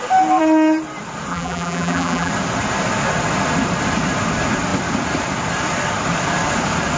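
Kolkata suburban EMU local train sounding two short horn blasts as it comes in. Its coaches then pass close by with a steady running noise.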